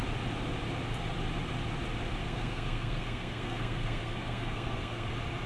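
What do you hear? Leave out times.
Busan Metro 2000 series subway car running at speed, heard from inside the car: a steady low rumble of wheels and running gear.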